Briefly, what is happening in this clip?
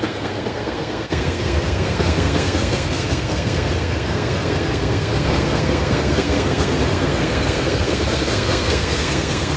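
Freight train's diesel locomotive sounding its air horn.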